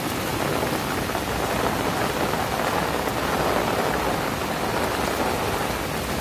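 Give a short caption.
Heavy rain falling steadily on wet grass and a park path, an even, unbroken rush of rainfall with no other sound standing out.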